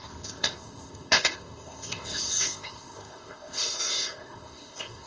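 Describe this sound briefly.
Close-up eating sounds of chicken being eaten by hand: chewing and wet mouth clicks.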